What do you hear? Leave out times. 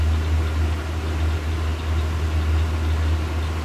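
A steady low hum with a constant hiss over it, unchanging throughout, with no distinct knocks or events.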